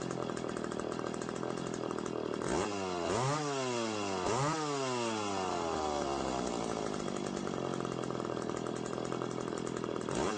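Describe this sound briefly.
McCulloch PM 700 two-stroke chainsaw engine idling, its throttle blipped in quick revs.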